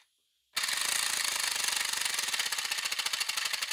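3D-printed single-cylinder compressed-air engine with a lightened flywheel running fast on 20 psi. After a short click it starts under a second in and gives a loud, very rapid, even chatter of air exhaust puffs.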